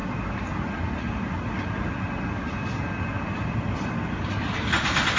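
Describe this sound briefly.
Steady low rumble of airport apron noise: aircraft engines and ground vehicles.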